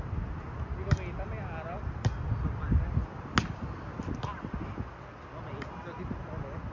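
A volleyball being passed back and forth in a pepper drill: six sharp slaps of hands and forearms on the ball, about one every second or so. A low wind rumble on the microphone runs underneath.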